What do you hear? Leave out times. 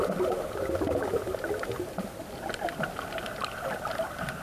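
Muffled underwater sound heard through a camera's waterproof housing: water moving against the housing with faint crackling.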